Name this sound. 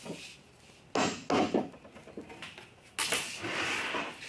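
wood shavings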